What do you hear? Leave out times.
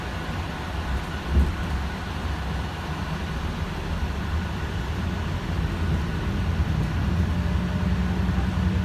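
Heuliez GX437 hybrid articulated bus heard from inside the passenger cabin while moving: a steady rumble of drivetrain and road noise with a faint steady high whine, and a few knocks and rattles.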